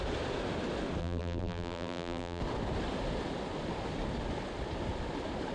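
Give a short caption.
Fast river water rushing over boulders, a steady whitewater roar, with wind buffeting the microphone.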